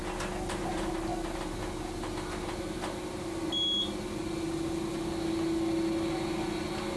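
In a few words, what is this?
elevator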